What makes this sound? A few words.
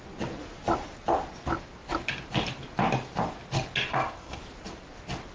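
kitchen utensil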